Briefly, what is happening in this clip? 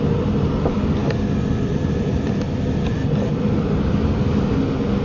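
Motorized display turntable running with a steady low hum, with a few faint clicks.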